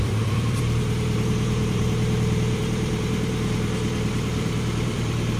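An engine idling steadily, a low even hum.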